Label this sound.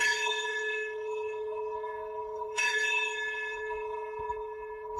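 bell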